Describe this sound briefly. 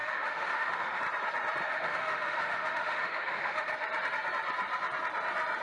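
HO-scale model train running along the track: a steady rolling rumble with fast clicking of the metal wheels on the rails, heard close from a camera riding in one of the cars.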